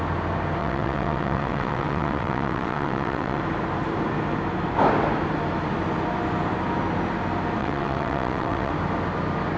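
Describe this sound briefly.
Diesel engines of Hitachi demolition excavators running steadily, a low drone with a faint hydraulic whine. A few knocks from the demolition work sound over it.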